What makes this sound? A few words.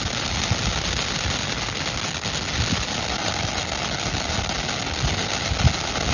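firework fountain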